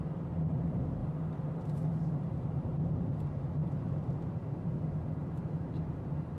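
Steady low drone of a car at highway speed, heard from inside the cabin: engine, tyre and road noise.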